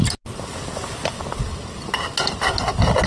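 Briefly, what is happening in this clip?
Water poured from a bottle into an aluminium Trangia kettle, splashing into the pot. After a cut, a steady hiss with scattered light ticks as the kettle heats on the camp stove.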